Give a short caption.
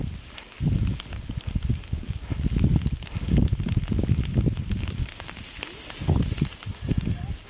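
Wind buffeting the camera microphone in a snowstorm, mixed with the crunch of footsteps wading through deep snow.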